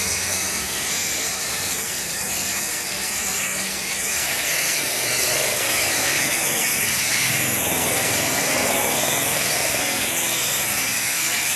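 Compressed-air spray gun spraying melamine finish: a steady hiss of air and atomised lacquer.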